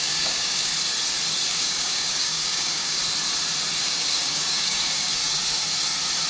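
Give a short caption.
Steady loud hiss of steam from a steam auto train's locomotive as the train moves slowly along the platform.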